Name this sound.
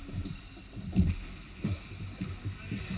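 basketball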